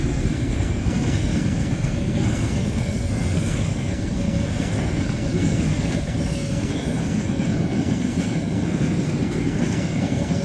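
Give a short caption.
Train rolling past at close range: a loud, steady rumble of rail cars with the wheels clicking over the rail joints.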